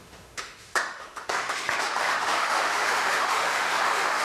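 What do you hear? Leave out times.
Audience applauding: a few scattered claps.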